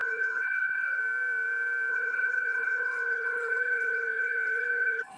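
FT8 digital-mode signals heard through a ham radio receiver on 20 metres: several faint whistling tones at different pitches, each hopping in small pitch steps. They all stop together near the end as the 15-second FT8 transmit period closes, leaving receiver hiss.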